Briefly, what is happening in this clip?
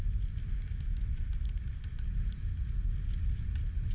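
A Can-Am Outlander ATV's engine running at a distance as it circles on the ice, mostly covered by wind buffeting the microphone in a steady low rumble.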